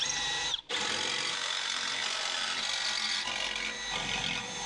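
Cordless drill drilling out the rivets that hold a rubber mat to a truck's front bumper, running steadily with a brief stop and restart about a second in.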